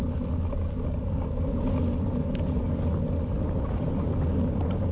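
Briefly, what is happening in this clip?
Steady low rumble of wind buffeting an action camera's microphone and cyclocross bike tyres rolling along a forest path at race pace.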